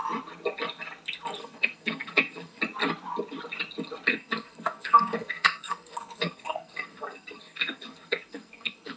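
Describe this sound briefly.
Wet chewing and sucking of raw octopus: a dense run of small sticky clicks and smacks.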